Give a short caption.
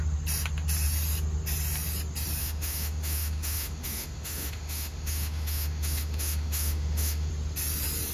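Aerosol spray-paint can spraying red paint in many short bursts over a welded repair on a mower deck frame, with a steady low hum underneath.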